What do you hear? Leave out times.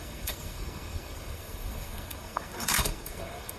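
A door being handled: scattered light clicks and knocks.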